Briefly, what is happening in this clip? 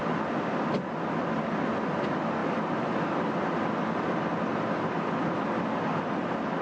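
Steady rushing of airflow and engine noise inside a KC-135 tanker's boom operator compartment in flight, with a few light clicks.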